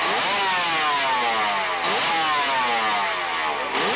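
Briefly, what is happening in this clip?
Drag-racing sprint motorcycle engine revved over and over while standing.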